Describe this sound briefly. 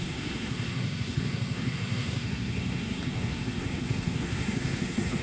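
Electric angle grinder running steadily while it grinds the edge of a steel knife blade, a constant motor hum under a high grinding hiss.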